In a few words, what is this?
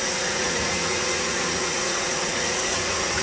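machine hum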